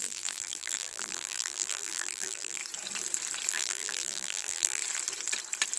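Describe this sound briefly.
Battered mushroom chops deep-frying in hot oil: a steady, dense sizzle full of fine crackles.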